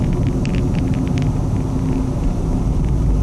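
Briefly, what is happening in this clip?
Car driving on a road, heard from inside the cabin.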